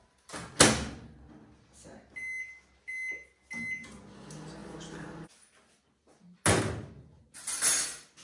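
Microwave oven door shut with a loud knock, then three short beeps as the buttons are pressed, and the oven starts running with a steady hum that cuts off after a couple of seconds. Two louder clatters follow near the end.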